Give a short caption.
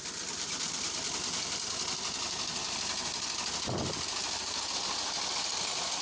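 Fiat tractor engine running while its front-mounted wheat reaper cuts.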